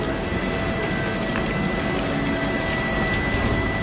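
Steady noise of quarry machinery running, with a faint high whine held over it.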